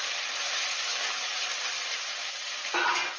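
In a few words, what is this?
sizzling pan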